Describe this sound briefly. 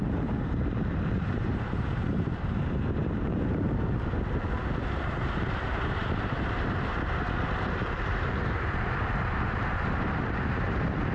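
Steady wind noise on the microphone and tyre rumble from a Kugoo G-Booster electric scooter riding along an asphalt road, its knobby tyre running close by.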